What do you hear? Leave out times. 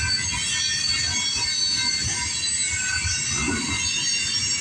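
Freight train cars rolling through a level crossing, their wheels squealing in several steady high-pitched tones over a low, uneven rumble.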